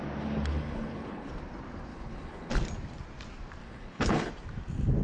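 Bicycle riding along a street, a steady low rumble of wheels and wind, with two sharp clunks about a second and a half apart, the second the loudest.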